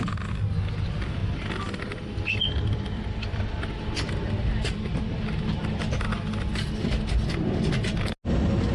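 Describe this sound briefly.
Seaplane's propeller engine heard from inside the cabin.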